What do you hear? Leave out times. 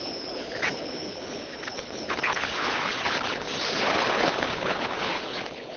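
Skis scraping and carving on groomed snow, the hiss swelling and fading with each turn, with wind rushing over the microphone.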